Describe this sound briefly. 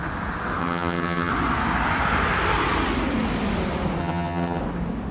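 A vehicle passing by on wet asphalt.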